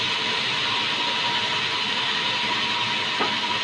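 Sawmill band saw cutting lengthwise through a log as it is pushed along the table: a steady high whine over a loud hiss, with one brief click about three and a half seconds in.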